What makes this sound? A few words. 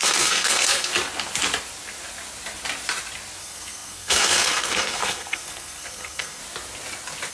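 plastic bag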